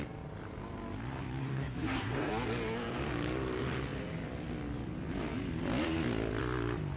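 Dirt bike engine revving, its pitch rising and falling several times.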